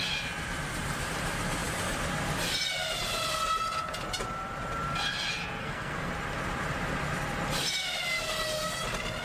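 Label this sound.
circular saw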